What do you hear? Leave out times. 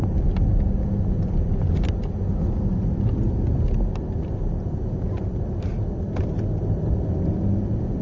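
Cadillac CTS-V's V8 engine and road noise heard inside the cabin at moderate track speed.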